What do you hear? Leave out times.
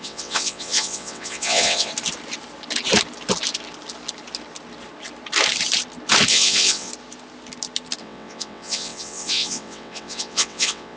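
Clear plastic bag crinkling and rustling as hands handle the jersey packed inside it, in irregular bursts.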